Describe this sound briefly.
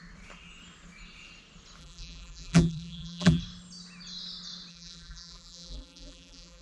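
Woodland birdsong: many small birds chirping and calling continuously.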